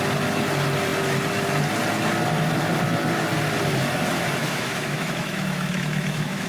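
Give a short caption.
2006 Yamaha 15 hp two-cylinder two-stroke short-shaft outboard (15FMH) running in a water test tank, its exhaust churning the water.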